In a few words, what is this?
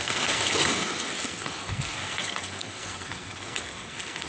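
machete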